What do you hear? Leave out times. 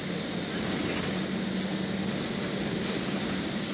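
Mercedes-Benz OF-1724 Bluetec 5 bus's diesel engine running steadily at cruise, heard from inside the cabin with road and tyre noise. The drone holds an even pitch throughout.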